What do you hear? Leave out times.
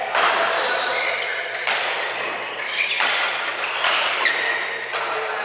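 Badminton rally.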